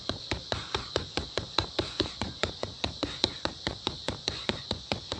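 Rapid flurry of punches landing on a freestanding punching bag, a steady run of sharp smacks at about five a second.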